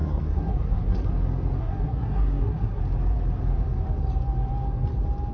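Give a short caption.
Trabant 601's two-cylinder two-stroke engine running under way, heard from inside the cabin together with road noise.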